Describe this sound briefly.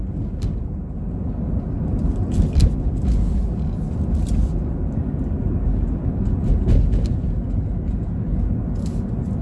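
Engine and road noise heard from inside the cabin of a Jeep Grand Cherokee with a 5.7 HEMI V8 on the move, a steady low rumble. A few sharp clicks or rattles cut through it.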